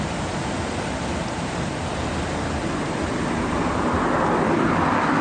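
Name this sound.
traffic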